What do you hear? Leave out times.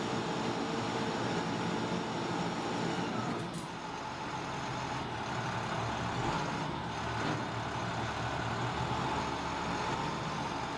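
International DT466 inline-six diesel in a medium-duty dump truck idling steadily while the hydraulic hoist raises the dump box.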